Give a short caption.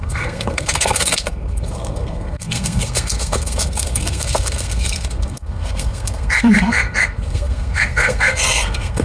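Knife scraping the scales off a snakehead (viral) fish, in repeated rasping strokes that come in short bursts.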